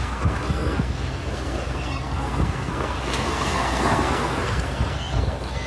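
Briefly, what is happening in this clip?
Small Gulf waves lapping and washing onto a shelly beach.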